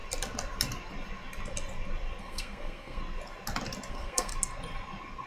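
Typing on a computer keyboard: scattered keystrokes in short irregular clusters with pauses between them.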